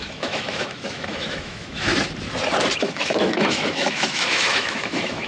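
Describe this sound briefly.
Footsteps on gravel and the handling of a nylon ratchet strap, irregular small scuffs and clicks.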